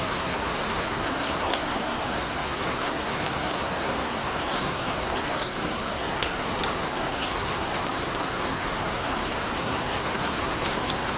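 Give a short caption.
Gentle rain falling steadily: an even hiss scattered with frequent sharp ticks of single drops.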